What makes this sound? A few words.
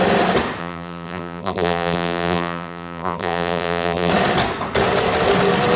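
sewing machine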